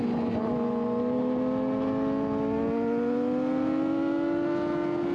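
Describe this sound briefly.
A 600cc sport bike's engine running hard on track.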